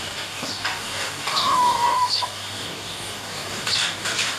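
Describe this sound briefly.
A small dog whimpering in a cage: several thin, high whines, most of them falling in pitch, at intervals.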